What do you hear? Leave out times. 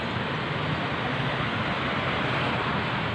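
Steady road traffic noise from cars, motorcycles and trucks passing on a busy multi-lane avenue.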